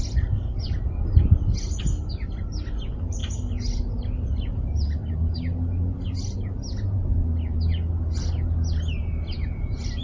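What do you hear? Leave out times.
Small birds chirping over and over in quick, high notes, over a steady low hum.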